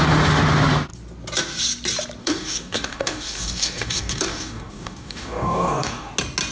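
A four-engine turboprop plane passing low overhead, a loud steady drone that cuts off about half a second in. Then a metal utensil clinking and knocking against a stainless steel stockpot of soup, in scattered light strikes.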